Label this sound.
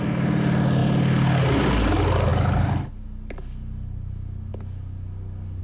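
airplane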